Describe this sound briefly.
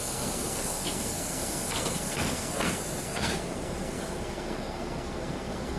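City bus running, with a steady ride noise throughout.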